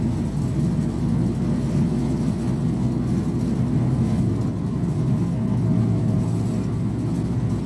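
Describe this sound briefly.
A Hino Poncho small bus's diesel engine and road noise heard from inside the cabin while it drives: a steady low rumble, with a couple of brief low bumps.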